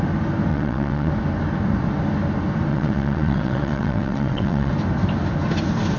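Steady low rumble inside a bus, with a few faint clicks near the end.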